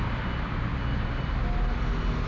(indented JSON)
{
  "title": "Changlin Rd., Douliu City - near the railway crossing",
  "date": "2017-03-03 17:52:00",
  "description": "In the vicinity of the railway crossing, The train passes by, Traffic sound",
  "latitude": "23.69",
  "longitude": "120.51",
  "altitude": "38",
  "timezone": "Asia/Taipei"
}